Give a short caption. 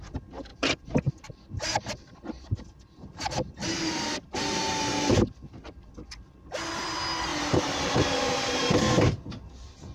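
Softwood bracket pieces knocked and shifted on a workbench as the glued joints of a curved-brace gallows bracket are pushed together.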